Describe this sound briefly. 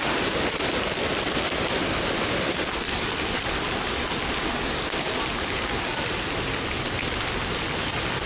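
Pig intestines sizzling on a hot stone slab over a wood fire: a steady hiss with scattered small pops and crackles.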